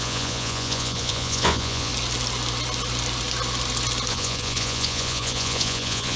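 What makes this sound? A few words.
frying food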